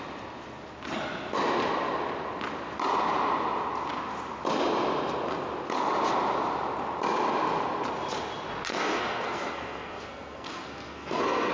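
Tennis ball struck back and forth by rackets in a rally, a sharp hit every second and a half or so, each ringing on and fading in the echoing indoor tennis hall.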